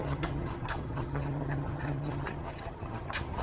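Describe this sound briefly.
Close-miked chewing of a mouthful of fried rice: wet mouth clicks and soft crunches.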